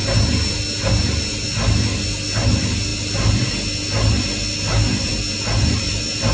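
Bosch Maxx 7 VarioPerfect front-loading washing machine running in its final spin, a steady low hum with a regular swishing pulse a little over once a second.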